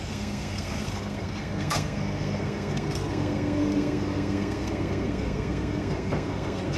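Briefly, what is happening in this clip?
Steady mechanical hum of a fuel dispenser at work.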